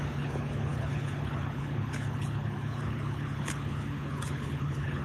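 Steady low mechanical hum, like a motor vehicle engine idling, with a few faint clicks of a knife working through jackfruit.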